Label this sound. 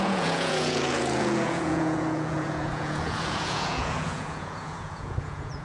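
race car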